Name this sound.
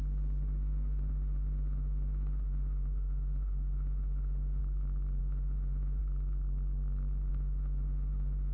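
boat engine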